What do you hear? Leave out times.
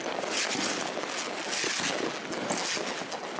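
Fireworks display going off in a rapid, continuous barrage of bangs and pops, with several longer spells of crackling.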